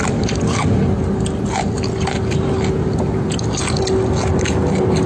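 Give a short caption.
Close-up chewing of crunchy pounded water spinach salad: many wet crunches and mouth clicks.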